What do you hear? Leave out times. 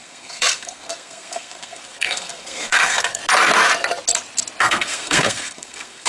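Metal and wooden hardware being handled: scattered sharp clicks and knocks.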